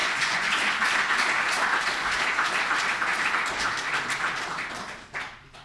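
Audience applauding: many hands clapping together, dying away about five seconds in.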